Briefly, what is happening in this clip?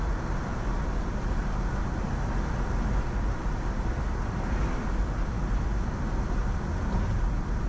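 A car driving on the road.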